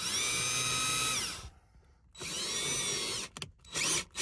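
Handheld power drill with a 3/8-inch bit drilling a hole into a dash panel. It runs twice for about a second or more each time, whining up to speed and winding down, then gives two short trigger pulses near the end.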